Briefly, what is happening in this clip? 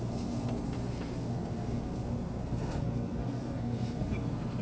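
Busy train-station platform ambience: a steady low hum under the chatter of a waiting crowd, with occasional faint clicks and footsteps.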